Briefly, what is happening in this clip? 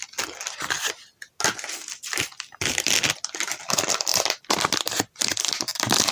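Thin clear plastic bags being crinkled and torn open by hand, an irregular rustling broken by small clicks and taps.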